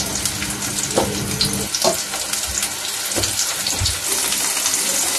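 Mushroom halves coated in flour and cornstarch deep-frying in a pan of hot oil: a steady sizzle with small crackles.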